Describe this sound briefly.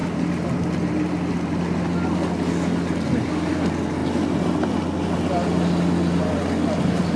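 Outboard engine of a rigid inflatable boat running steadily at low speed while towing a capsized powerboat, a low even hum over the wash of water, growing slightly louder as the boat comes closer.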